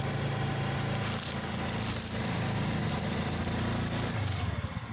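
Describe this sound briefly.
Motor scooter engine running at low speed.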